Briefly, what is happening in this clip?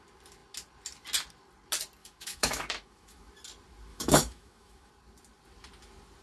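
Red-handled water-pump pliers gripping and cracking small plastic parts apart: a string of irregular sharp clicks and snaps.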